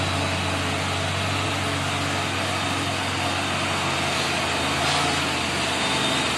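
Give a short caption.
Mitsubishi cargo truck's diesel engine running as the truck drives slowly along a muddy road, growing louder as it comes close and passes.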